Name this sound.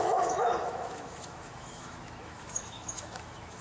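dog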